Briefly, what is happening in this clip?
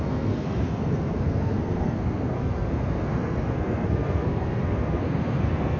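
Ocean surf breaking and washing up a beach.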